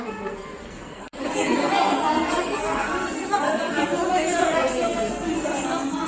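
A group of young women chattering at once in a classroom, many overlapping voices with no single speaker clear. A sudden brief break about a second in, after which the chatter is louder.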